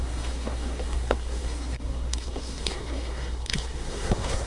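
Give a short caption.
Close-up mouth sounds of a person biting and chewing soft, wet stuffed sheep intestines (Iraqi menabir) and chickpeas, with scattered smacks and clicks of the lips.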